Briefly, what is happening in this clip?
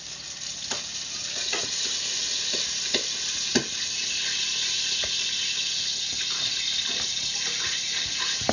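Water running steadily from a tap.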